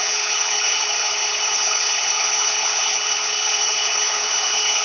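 Blo Brush hot-air brush dryer running on its cool setting: a loud, steady rush of air with a constant motor whine.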